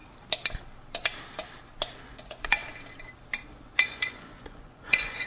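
A glass bowl and a stainless steel mixing bowl clinking and knocking as chopped, sugar-coated rhubarb is tipped and scraped from one into the other: a scatter of light, irregular clicks and taps.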